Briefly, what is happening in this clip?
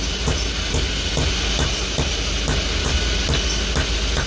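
Hand hammer striking red-hot steel on a small anvil as a pliers blank is forged: a few separate blows early.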